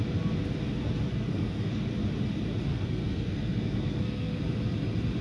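Steady in-flight cabin noise of a jet airliner heard beside its wing-mounted turbofan engine: an even, low rumble with a faint steady hum.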